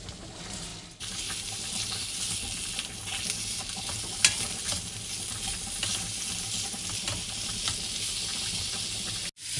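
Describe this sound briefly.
Diced cured pork frying in a stainless steel pan, sizzling, with tongs stirring it.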